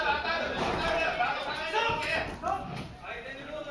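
Loud shouting voices in a large hall, calling out through most of the stretch and easing off near the end.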